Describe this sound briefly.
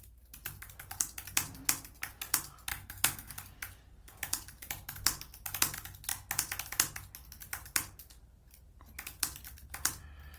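Typing on a computer keyboard: quick, irregular runs of keystroke clicks.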